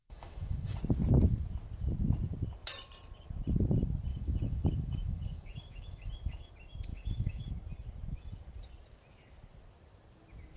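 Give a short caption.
Hand tools working on a bare engine block.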